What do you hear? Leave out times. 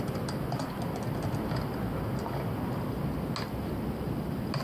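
Typing on a laptop keyboard: irregular, scattered keystrokes, a few of them sharper and louder than the rest.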